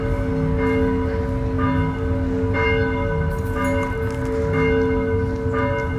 berlin, reuterplatz
bells from two churches at reuterplatz, early summer evening.